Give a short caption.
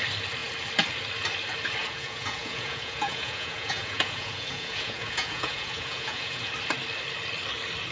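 Cubed potatoes and carrots dropped into hot cooking oil in a stainless steel pot, setting off a loud burst of sizzling that settles into steady frying.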